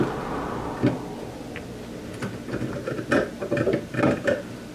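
Sharp clicks and taps of a hand tool and wiring being worked inside a tube amp chassis, scattered and irregular, the loudest about three and four seconds in.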